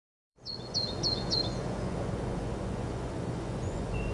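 Outdoor ambience with small birds chirping: a quick run of four short chirps about half a second in, then a single rising note near the end, over a steady low rumble of background noise. The sound begins from silence about half a second in.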